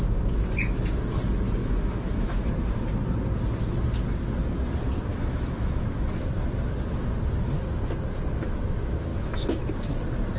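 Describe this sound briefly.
Steady low rumble of a moving vehicle, heard from inside the cabin, with a few faint clicks.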